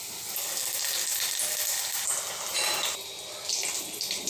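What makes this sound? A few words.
frying oil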